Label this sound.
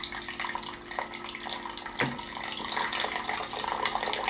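water fountain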